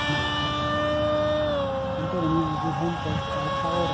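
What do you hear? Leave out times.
Electric RC plane in flight: a 2200 kV brushless motor spinning a 5x5 propeller makes a steady whine of several pitches.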